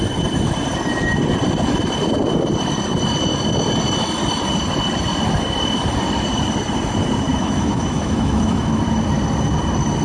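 A West Midlands Metro CAF Urbos 3 tram passing close by at low speed: a rumble of steel wheels on the rails, louder for a moment about one and a half to two and a half seconds in, with several steady high-pitched whines over it.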